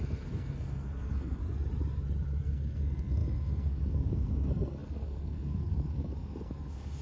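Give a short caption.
An engine running steadily with a low hum, while air is fed into a trailer tire through an air chuck on the valve stem.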